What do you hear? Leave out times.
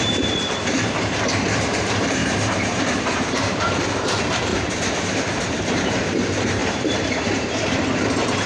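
Freight train of covered hopper wagons rolling past, its wheels clattering over the rail joints, with several short, high wheel squeals now and then.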